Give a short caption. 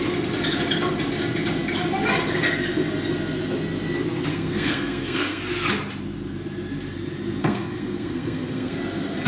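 Steady low mechanical hum, like a small motor running, with scattered sharp clicks and knocks through it.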